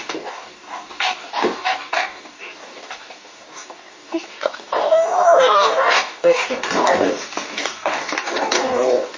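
Yorkshire terrier puppy whining at close range, loudest about five seconds in and again near the end, among rustling and knocks from handling close to the microphone.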